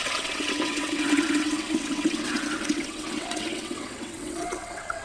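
Warm milk poured in a steady stream into an earthenware clay pot, splashing and gurgling as the pot fills. The pouring eases off near the end.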